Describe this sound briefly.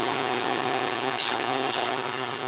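Metal lathe running steadily at a slow spindle speed, its motor and gearing giving a steady hum, while a radius form tool is plunged into a Delrin part.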